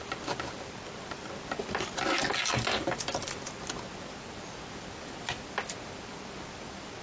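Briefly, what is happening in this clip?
Metal bar clamps clicking and clattering as they are handled, slid shut and tightened onto a small wooden workpiece. The clicks come in irregular bursts.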